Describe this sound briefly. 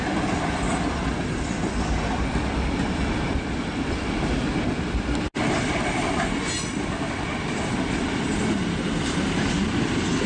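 Passenger train rolling past close by, a steady loud rumble of wheels on rail from PKP Intercity coaches.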